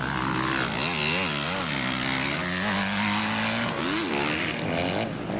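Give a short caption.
Several motocross bikes revving on a dirt track, their engine pitch rising and falling over and over as the throttles open and close.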